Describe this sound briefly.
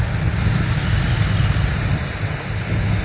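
A locally built rice combine harvester's diesel engine running steadily while it cuts through the paddy, a continuous low rumble with a rushing noise over it.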